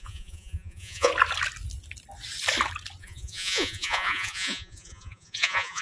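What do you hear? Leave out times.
Milk squirting in spurts into a plastic bucket as a desi cow is milked by hand.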